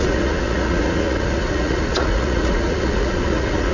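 Noritz NRC111 tankless water heater's fan motor running steadily while the gas valve clicks as it cycles on and off about every two seconds: one sharp click about two seconds in, with fainter clicks near the start and just after it. This cycling is the sign that the neutralizer life-counter reset procedure is complete.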